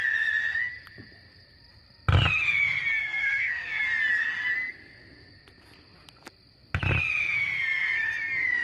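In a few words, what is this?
firework cake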